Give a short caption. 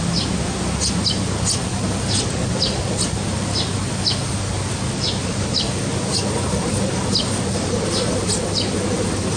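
Eurasian tree sparrows chirping.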